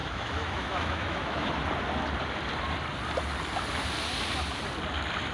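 Wind rumbling on the microphone over the steady wash of small waves lapping against shoreline rocks.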